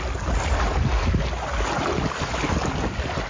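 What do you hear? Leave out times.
Legs wading through knee-deep floodwater, splashing and sloshing irregularly, over a heavy rumble of wind on the microphone.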